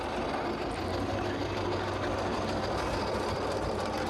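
A large steam traction engine on the move: a steady, rapid mechanical clatter over a low hum, growing gradually louder.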